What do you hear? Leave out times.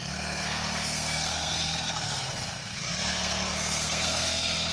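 Petrol brush cutter fitted with a fodder-gathering rake, running fast while it mows green fodder.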